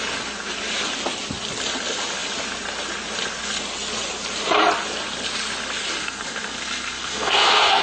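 Elephants calling at a waterhole over a steady hiss of water and wind: one short loud call about four and a half seconds in, then a longer, louder call near the end.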